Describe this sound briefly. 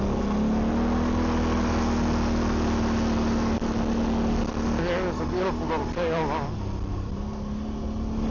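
Can-Am Renegade 800R XXC ATV's V-twin engine running loud under way, its pitch rising and falling several times as the throttle comes on and off over the trail.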